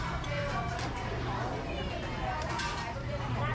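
People talking over a steady low hum of street traffic, with a few short clinks of spoons against plates.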